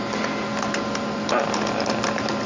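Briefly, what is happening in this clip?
Typing on a laptop keyboard: light, irregular key clicks.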